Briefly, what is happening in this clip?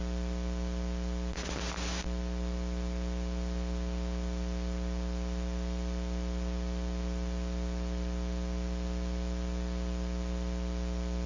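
Steady electrical mains hum from the recording.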